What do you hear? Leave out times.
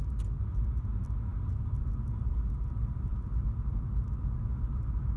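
Steady rumble of a Volkswagen Polo driving at road speed, heard inside the cabin: engine and tyre noise, with a faint steady high tone throughout.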